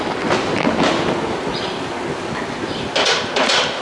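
A moving bicycle knocking and rattling: a few sharp knocks in the first second, then two louder clattering bursts about half a second apart near the end.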